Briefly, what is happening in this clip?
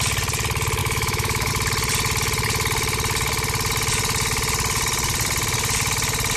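Small motor running steadily, turning a miniature roller press through a belt as sticks are fed between the rollers.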